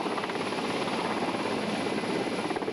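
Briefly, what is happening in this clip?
Steady aircraft engine noise on an airfield.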